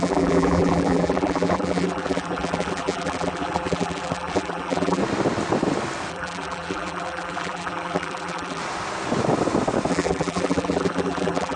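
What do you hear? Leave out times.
Cockpit noise of a 1940 Piper J-3 Cub in flight: its Continental A-65 four-cylinder air-cooled engine running steadily under loud rushing airflow and wind buffeting the microphone.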